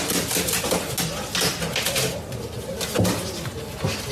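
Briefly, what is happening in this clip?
Two white-bellied caiques wrestling on a metal counter: irregular clicks, taps and scuffles of feet and beaks, with flurries of wing flapping. Before a sudden cut, a few short rising parrot chirps over a steady low hum.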